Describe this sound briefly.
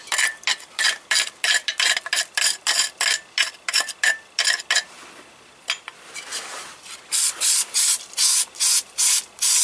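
Rust being scraped and scrubbed off a brake caliper bracket and guide pin by hand, metal rasping on metal in quick back-and-forth strokes.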